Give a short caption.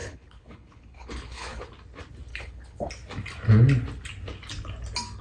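Metal spoons and chopsticks clicking against ceramic bowls, with slurping and chewing as two people eat tteokguk (rice cake soup) and kimchi.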